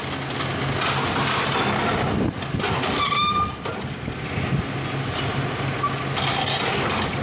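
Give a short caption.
Komatsu PC300 hydraulic excavator's diesel engine running steadily as the machine pushes its bucket against a cut stone block, with a rough noisy layer over the engine hum and a few brief high squeals.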